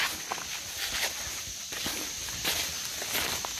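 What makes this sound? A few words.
footsteps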